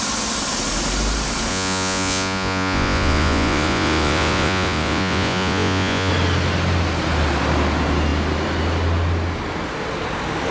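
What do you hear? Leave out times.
Street traffic: cars driving past one after another, engine rumble and tyre noise swelling and fading as each one passes.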